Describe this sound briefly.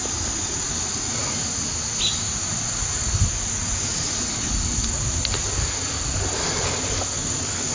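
Steady high-pitched chorus of insects, with a faint low rumble underneath and a few light clicks.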